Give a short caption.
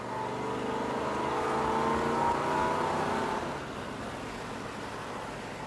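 1967 Corvette's L79 327 V8 accelerating.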